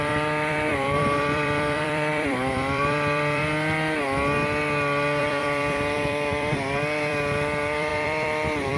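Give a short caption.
Stihl MS 382 two-stroke chainsaw ripping a log lengthwise at full throttle, its pitch dipping and recovering again and again as the chain bites into the wood.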